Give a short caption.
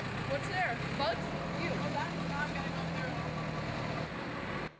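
Heavy truck's diesel engine idling steadily under a noise haze.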